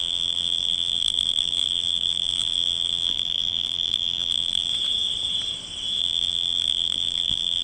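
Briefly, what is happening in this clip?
A cricket trilling steadily at one high pitch.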